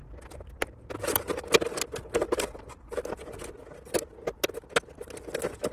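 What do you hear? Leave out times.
Clear polycarbonate (Lexan) RC car body being cut out: many irregular sharp snips, clicks and crackles of the thin plastic shell.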